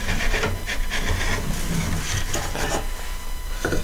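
Wooden boards being handled on a workbench: irregular scraping and rubbing of wood on wood and on the bench top, with light knocks and a sharper knock near the end.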